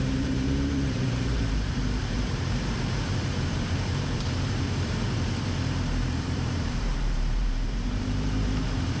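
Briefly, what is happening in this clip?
2020 BMW S1000RR inline-four engine, breathing through a Jeskap K67 long slip-on exhaust, running on a dynamometer.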